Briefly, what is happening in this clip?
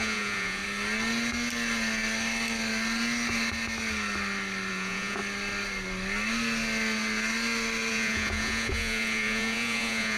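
Snowmobile engine running under throttle through deep snow.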